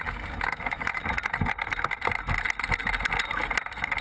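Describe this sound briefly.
Airflow over a hang glider in flight: loud wind rush and constant irregular buffeting on a microphone mounted on the glider's wing.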